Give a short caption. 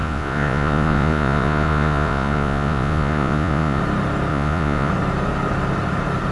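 Snowmobile engine running while riding, its pitch rising and falling as the throttle is worked, heard from the rider's seat.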